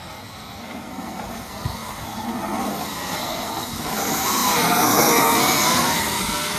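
Kyosho Mad Force RC monster truck with a brushless electric motor driving past: the motor whine and tyre noise build up, are loudest about five seconds in, then fade as it moves away.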